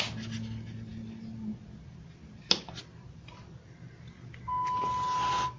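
Small piezo buzzer in a homemade fire-alarm circuit powered by a 9-volt battery, sounding one steady beep for about a second near the end. Two sharp clicks come before it.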